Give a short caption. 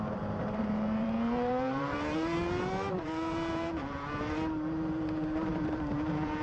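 Suter MMX 500 two-stroke V4 racing motorcycle engine under hard riding. The pitch dips and climbs back up through a corner.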